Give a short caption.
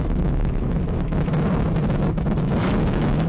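Steady engine and road noise inside a moving car, picked up by a dashcam.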